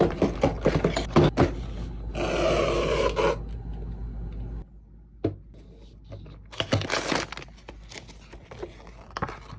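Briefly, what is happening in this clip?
Hands unpacking a small plastic model kit.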